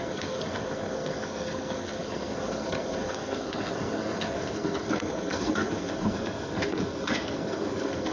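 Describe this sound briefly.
Treadmill running with a steady hum and a regular ticking as a small dog walks on the moving belt.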